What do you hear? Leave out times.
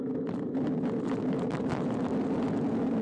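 Steady rumble and rattle of a bicycle ridden fast along a bumpy dirt trail, heard from a camera on the moving bike, with wind buffeting the microphone and frequent knocks from bumps.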